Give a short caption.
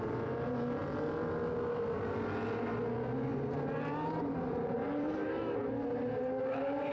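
Several dwarf race cars running at racing speed on a dirt oval, their motorcycle-derived engines overlapping, with engine notes rising and falling continuously as the cars accelerate out of the turns and pass.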